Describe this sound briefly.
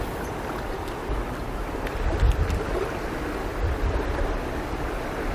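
Shallow river water running steadily over stones.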